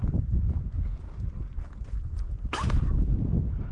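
Footsteps on a dirt track and wind buffeting the microphone of a body-worn camera, with a single sharp swish about three quarters of the way through.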